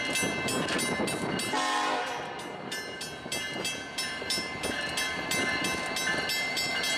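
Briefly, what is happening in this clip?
Norfolk Southern diesel freight train approaching and passing, its air horn sounding three blasts: a long one, a short one, and a last one still going as the locomotives pass. Through most of it a bell rings steadily over the engine and wheel noise.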